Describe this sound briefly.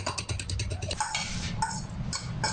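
Metal spoon beating raw eggs in a small glass bowl: a fast, even run of light clicks against the glass.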